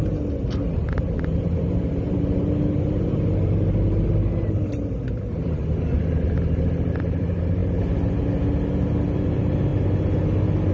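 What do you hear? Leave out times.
Dump truck's diesel engine heard from inside the cab, pulling through the gears of a manual transmission.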